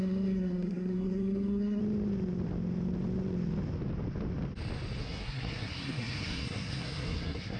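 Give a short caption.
LLY Duramax 6.6 L V8 turbo-diesel heard at the tailpipe while the truck drives.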